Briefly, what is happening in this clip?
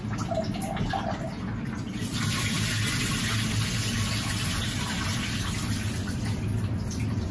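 Kitchen tap running into a stainless-steel sink as rice is rinsed in a rice cooker's inner pot, with a few knocks of the pot against the sink.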